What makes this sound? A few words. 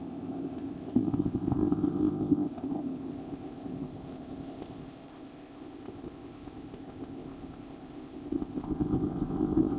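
diver bubbles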